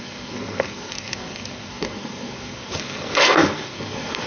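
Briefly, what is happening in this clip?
A few brief rustles and taps of a cardboard box and its contents being handled.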